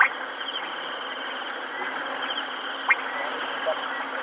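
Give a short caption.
Wetland night chorus: insects trilling steadily.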